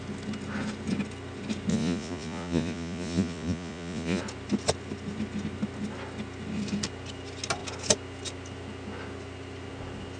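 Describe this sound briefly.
Hands handling a flexible LED light strip, its white cable and a black ABS lamp core.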